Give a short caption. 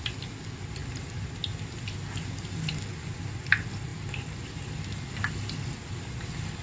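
Spring rolls deep-frying in oil: a steady sizzle with scattered crackles and pops.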